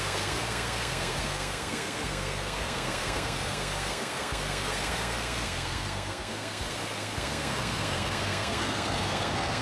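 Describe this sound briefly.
Sea waves breaking against a stone seawall and rocks and washing back, a steady rush of surf.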